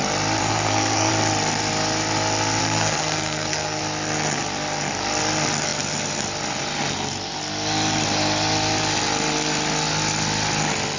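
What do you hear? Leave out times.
KPT Shakti SPBC 38 petrol brush cutter's 38cc four-stroke engine running steadily while its nylon-line trimmer head cuts grass. The sound dips briefly a few times.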